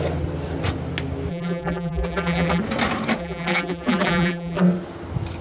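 Irregular clicks, scrapes and rattles of hand work as a shimpaku juniper is being tied down into a stone pot, busiest and loudest a little past the middle.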